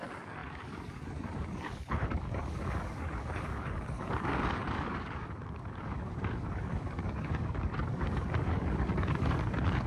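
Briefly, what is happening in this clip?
Motorboat under way: a steady rush of wind buffeting the microphone mixed with water rushing along the hull, swelling louder now and then.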